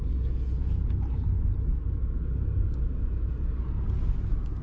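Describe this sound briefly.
Steady low rumble of car cabin noise, heard from inside the car.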